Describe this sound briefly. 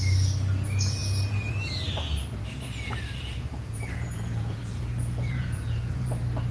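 Farmyard chickens clucking, with short bird chirps scattered through, over a low steady hum.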